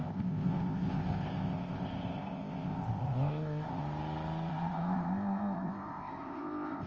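Car engine accelerating as the car drives away: its pitch dips briefly just after the start, then rises steadily for several seconds under load.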